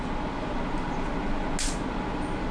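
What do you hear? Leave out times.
Steady whir of a fan-driven bench machine running at a phone-repair bench.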